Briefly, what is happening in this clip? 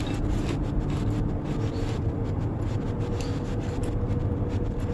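Soft rubbing and small scattered clicks of fingers mixing and gathering rice and stir-fried vegetables by hand on a plate, over a steady low hum.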